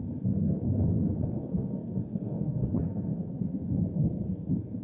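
Thunder rumbling: a low, crackling roll that swells in the first second, stays strong for about three seconds and then fades.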